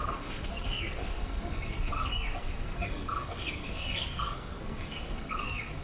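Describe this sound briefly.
Birds chirping.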